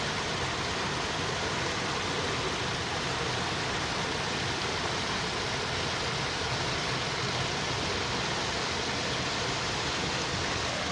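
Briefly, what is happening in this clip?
Steady, unchanging rushing noise with no distinct events, even in loudness throughout.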